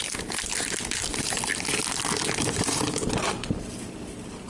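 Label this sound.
card pack wrapper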